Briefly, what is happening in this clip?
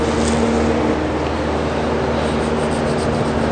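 Steady machine hum with a few fixed tones, unchanging throughout.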